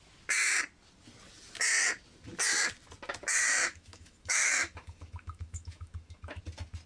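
Hooded crow fledgling giving six loud begging caws about a second apart, mouth gaping: a hungry chick calling to be fed. The calls stop about four and a half seconds in, leaving only a faint rapid low pulsing.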